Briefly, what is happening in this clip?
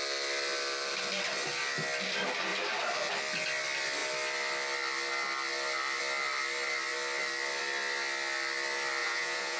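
Electric pet grooming clippers running with a steady buzz while shearing a dog's coat.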